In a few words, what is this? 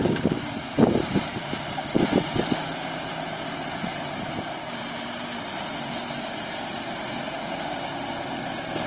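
tractor engine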